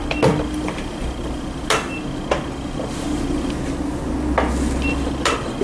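Five sharp knocks and clicks at irregular intervals over a faint steady hum, the loudest about one and a half seconds in.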